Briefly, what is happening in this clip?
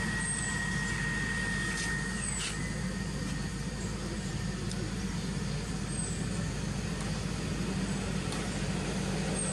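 Steady low hum of a motor vehicle engine running nearby.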